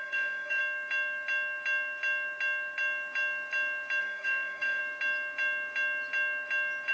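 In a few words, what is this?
crossing bell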